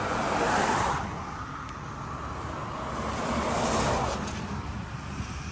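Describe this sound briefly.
Road traffic: a continuous engine rumble with several vehicles passing close by.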